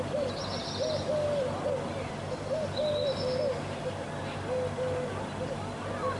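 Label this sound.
dove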